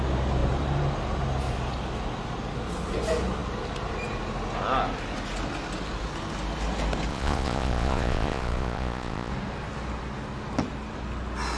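Road traffic passing a roadside stop: low engine and tyre rumble that swells at the start and again in the middle as vehicles go by, with faint voices.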